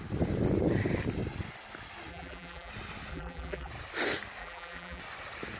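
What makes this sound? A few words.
wind noise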